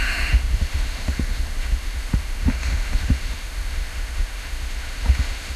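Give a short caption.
Wind buffeting the microphone on a small sailboat under sail, with water rushing and splashing along the hull and scattered knocks from the boat. A few louder gusts.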